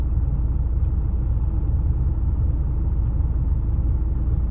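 A steady low rumble with no change, and a few faint clicks over it.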